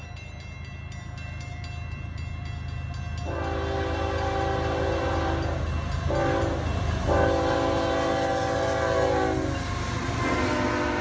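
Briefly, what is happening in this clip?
Canadian National freight train approaching a grade crossing.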